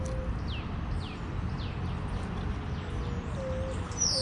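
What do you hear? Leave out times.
Birds chirping.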